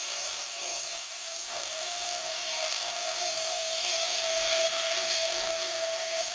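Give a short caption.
Homemade mobile sawmill's electric-motor-driven circular saw blade ripping lengthwise through a log: a steady whine under the constant rasp of the cut.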